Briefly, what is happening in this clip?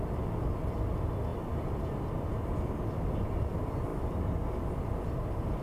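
Steady road noise inside a car cruising at about 56–58 mph: tyre and wind noise with the engine underneath.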